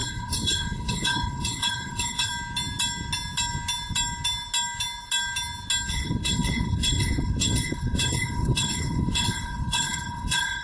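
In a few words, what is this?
crossing bell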